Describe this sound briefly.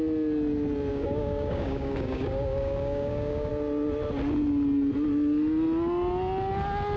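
600cc racing motorcycle engine heard onboard at racing speed, with heavy wind rush.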